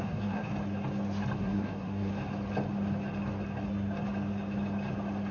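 Midea front-loading washing machine running, a steady motor hum with a few faint knocks.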